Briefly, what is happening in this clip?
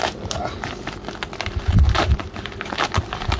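Plastic bubble mailer crinkling and crackling as hands grip and pull at it to open it, in irregular bursts.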